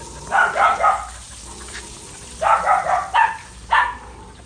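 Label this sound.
dog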